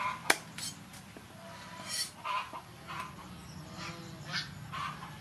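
Knife striking a wooden chopping board while a fish is cut: two sharp knocks about five seconds apart, with poultry calling repeatedly in the background.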